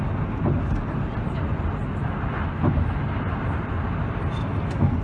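Steady road noise from inside a car's cabin at highway speed: tyre and wind noise over a deep, even rumble.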